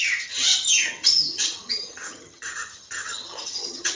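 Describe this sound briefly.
Common myna singing: fast runs of harsh clicking chatter and squawks, mixed with sweeping whistles that fall in pitch.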